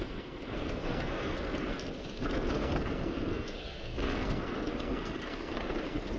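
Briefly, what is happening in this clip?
Wind rushing over the bike-mounted camera's microphone as a mountain bike descends a dirt trail at speed, with the tyres rolling over the loose surface and small rattles from the bike.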